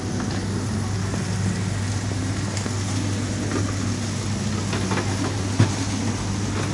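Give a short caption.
A steady low machine hum.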